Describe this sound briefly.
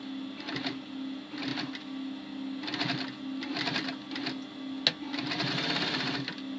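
Electric sewing machine stitching a zip into a hoodie in a string of short runs.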